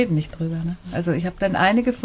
Harrys Hamburger Hafenbasar
Aus der Serie "Immobilien & Verbrechen". Die geheimen Kellersysteme von St. Pauli und ihre Erfinderinnen.
Keywords: Gentrifizierung, St. Pauli, Chinatown, Hafenstraße, NoBNQ - Kein Bernhard Nocht Quartier